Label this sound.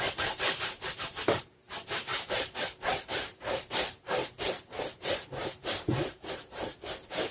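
paintbrush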